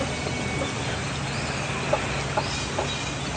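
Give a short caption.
Industrial band sawmill running, its blade cutting a timber plank as it is fed through.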